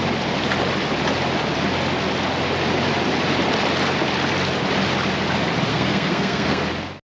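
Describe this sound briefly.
Nissan Patrol 4WD driving through a shallow creek crossing: a steady, loud rush and splash of water thrown up by the front wheel, with the engine's low hum underneath.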